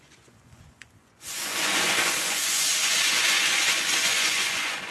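Small F1 youth firework fountain: the lit fuse burns with faint crackles, then about one and a half seconds in the fountain ignites with a sudden, loud, steady hiss that dies away near the end.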